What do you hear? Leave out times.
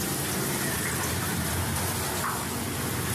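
Tahu Sumedang tofu puffs sizzling as they deep-fry in a large wok of hot oil, stirred with a wire skimmer, over a steady low rumble of road traffic.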